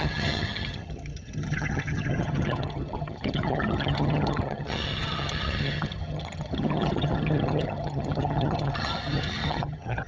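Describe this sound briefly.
Underwater breathing through a scuba regulator.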